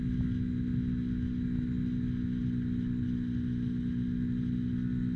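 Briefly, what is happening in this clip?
Mutt Akita motorcycle engine running at a steady cruising pitch.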